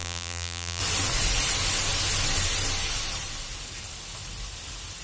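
Samosas deep-frying in hot oil in a kadhai: a steady sizzle that fades away after about three seconds.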